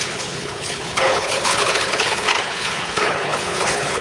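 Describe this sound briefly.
Demolition excavator's hydraulic jaws crunching and tearing at a reinforced-concrete floor slab: a continuous loud clattering of breaking concrete and falling rubble, with irregular heavier knocks, over the machine's steady running.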